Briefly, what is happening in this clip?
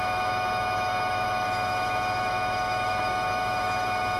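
Steady, unchanging hum made of several constant tones, the loudest a mid-pitched whine, over a low drone. Nothing starts or stops.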